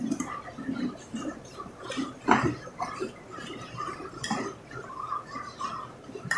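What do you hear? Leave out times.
Wire whisk beating thin pancake batter in a glass bowl.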